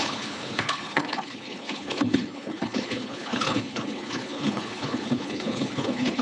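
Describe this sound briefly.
Irregular plastic clicks and knocks as a replacement flush valve is pushed into place inside a concealed toilet cistern.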